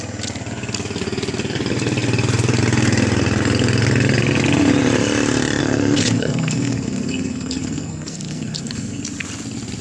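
A motor vehicle passes close by on the road, its engine sound swelling over a few seconds, loudest midway, then dropping away and fading.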